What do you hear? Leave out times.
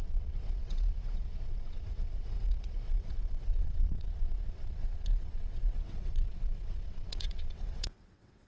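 Steady low rumble of a Dodge car driving on snow-covered roads, heard from inside the cabin: engine and tyre noise.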